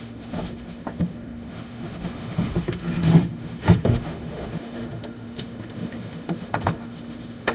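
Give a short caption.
Hands routing wiring and fitting the oxygen sensor's plug under a seat: irregular clicks, taps and rustles of cable and plastic connectors over a steady low hum.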